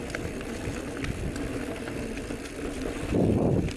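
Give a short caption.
Giant Trance E+ Pro 2 electric mountain bike riding along dirt singletrack: a steady rolling rumble of tyres on dirt and leaves.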